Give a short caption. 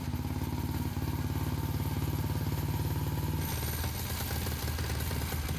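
Tillotson 225 single-cylinder racing engine, newly swapped into a motorcycle, idling on its first start-up through the bike's twin mufflers.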